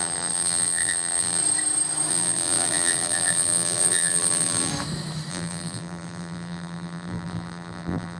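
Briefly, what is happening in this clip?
ČD class 842 diesel railcar pulling into a station, its running rumble growing louder as it nears.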